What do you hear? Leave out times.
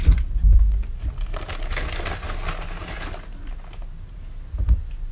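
Rustling and crinkling of handling.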